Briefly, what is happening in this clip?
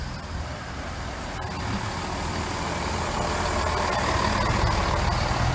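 GWR Class 166 Networker Turbo diesel multiple unit running past along the platform, its underfloor diesel engines giving a steady rumble.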